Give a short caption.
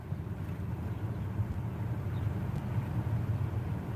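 Steady low hum of a car's engine running, heard from inside the cabin.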